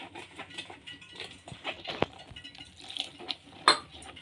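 A spoon stirring wet gram-flour batter in a stainless steel bowl: irregular soft squelches with clicks and scrapes of the spoon against the steel, one sharp knock about four seconds in.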